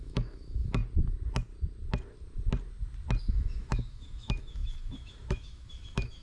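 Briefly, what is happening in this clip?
An axe striking the top of a wooden stake.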